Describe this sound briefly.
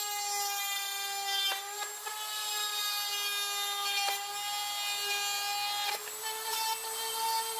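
Dremel rotary tool running at high speed with a steady high-pitched whine, its bit grinding through the scooter's ABS plastic dash panel with a rasping sound as it rough-cuts a hole.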